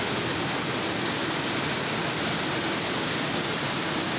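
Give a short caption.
Steady, even din of textile mill machinery, jigger dyeing machines among it, running continuously, with a thin steady high tone above the noise.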